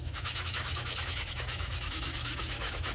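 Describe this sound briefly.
A wad of paper towel rubbed quickly back and forth over a small piece of Baltic birch plywood, wiping on wood stain: quiet, even, rhythmic strokes.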